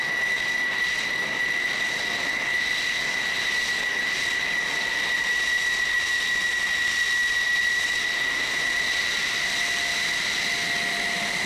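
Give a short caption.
F-16 fighter jet's turbofan engine at taxi power: a steady, high whine over a hiss.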